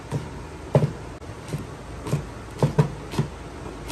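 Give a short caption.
Steel cleaver chopping peppers on a wooden chopping board.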